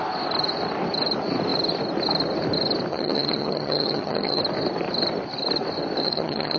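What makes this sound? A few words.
birds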